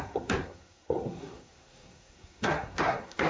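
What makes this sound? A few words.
hammer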